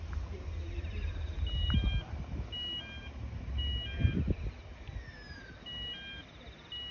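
Wind rumbling and buffeting on the microphone, rising and falling, with two short thumps. Over it, short high two-note beeping chirps repeat every second or so.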